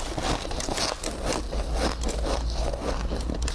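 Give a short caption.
Biting and chewing chunks of refrozen freezer frost: a dense run of crisp crunches.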